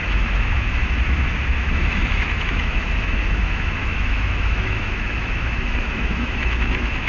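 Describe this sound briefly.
Steady train noise at a railway station: a constant low rumble with a faint high whine over it.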